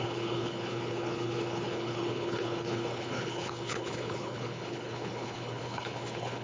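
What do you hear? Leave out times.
Steady low hum with faint steady tones over it, broken by a few scattered sharp clicks.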